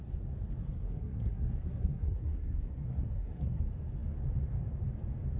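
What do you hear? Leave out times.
Steady low rumble of a car being driven, heard from inside the cabin: road and tyre noise with the engine underneath.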